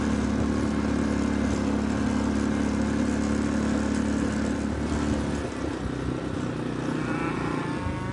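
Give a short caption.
Quad bike engine running steadily as it drives across a field.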